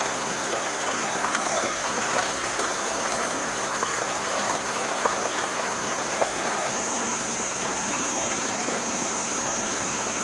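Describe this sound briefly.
Shallow rocky stream flowing, a steady rushing trickle, with small scattered splashes and clicks of hands working in the water.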